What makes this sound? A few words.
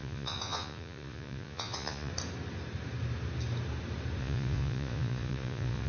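toy ball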